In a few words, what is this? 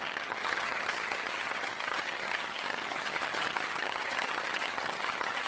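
applause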